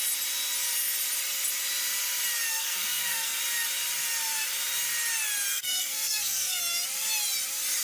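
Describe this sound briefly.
Electric die grinder with a carving bit, running at a steady high whine as it grinds into wood.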